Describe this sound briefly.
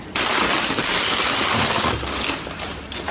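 Gift box being unwrapped: a ribbon is pulled loose and the cardboard lid handled.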